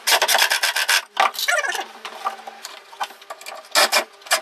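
Cordless drill-driver working into solid pine in several short bursts, with wood rubbing and scraping between them.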